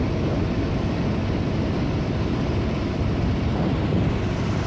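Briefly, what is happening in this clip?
Motor boat's engine running steadily under way, with a constant low rumble and a faint steady hum.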